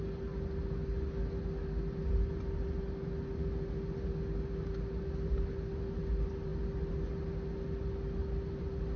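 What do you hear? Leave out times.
Airbus A319 cabin noise while taxiing.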